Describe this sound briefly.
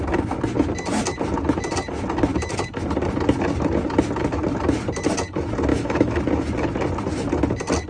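Cricut cutting machine working as it cuts a label from a metallic sheet: its motors drive the carriage and rollers with a continuous whirring and frequent short clicks.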